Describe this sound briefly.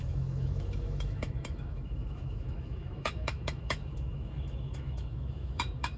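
Small metal air-freshener can being handled inside a car.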